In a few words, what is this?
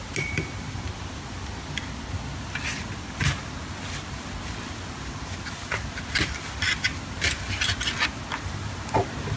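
spoon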